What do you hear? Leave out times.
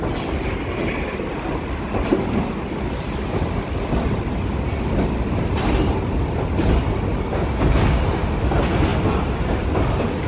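New York City subway train pulling out of a station: a steady rumble with irregular wheel clacks over the rail joints, growing slowly louder as it gathers speed.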